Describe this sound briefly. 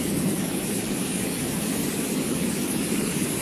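Bubble washing machine running: air bubbling up through the water tank, with a steady rushing, churning noise.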